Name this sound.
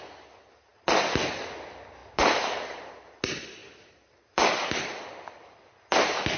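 firework cake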